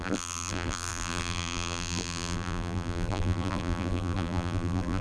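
Water splashing hard beside the boat as a landlocked salmon thrashes at the landing net: a short splash about half a second in, then a longer one lasting about a second and a half. Under it, the steady low rumble of the boat's motor at trolling speed.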